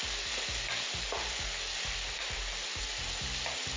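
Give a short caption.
Chopped tomatoes sizzling in hot oil in a nonstick frying pan while a wooden spatula stirs them.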